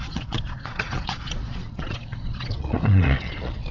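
Close-miked chewing and lip-smacking of someone eating takeout food, with many small wet clicks. About three seconds in there is a short, louder, low hum that falls in pitch.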